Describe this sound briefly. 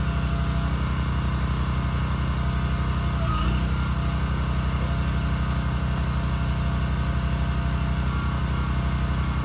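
Small gas engine of a Wolfe Ridge firewood splitter running steadily while the splitter is worked.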